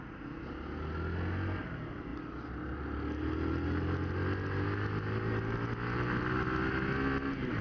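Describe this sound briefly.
Honda CG 150 Fan's single-cylinder four-stroke engine pulling away.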